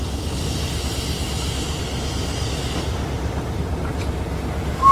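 Hunslet Austerity 0-6-0 saddle tank steam locomotive moving off slowly, steam hissing from its open cylinder drain cocks for the first three seconds before fading, over a low rumble of wind on the microphone. About five seconds in comes a brief, sharp high-pitched toot, the loudest sound.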